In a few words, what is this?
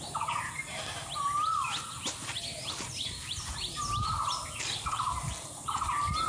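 koel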